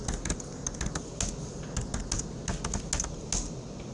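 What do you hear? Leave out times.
Computer keyboard typing.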